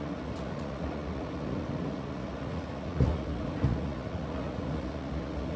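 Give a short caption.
New York City subway car heard from inside while running.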